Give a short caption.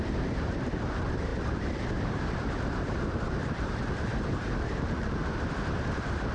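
Steady road and wind noise of a vehicle driving along a highway, tyres on pavement and air rushing past, with no changes.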